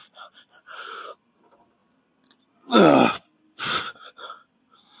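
A man breathing hard from exertion, with short sharp exhales and one loud groaning sigh that falls in pitch about three seconds in, from the strain of a heavy lifting set.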